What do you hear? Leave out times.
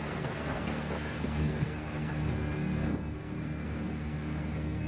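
Water taxi's outboard motor running slowly.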